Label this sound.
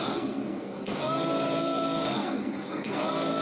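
electric motor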